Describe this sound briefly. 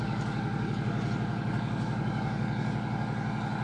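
Type 90 tank's V10 turbodiesel engine.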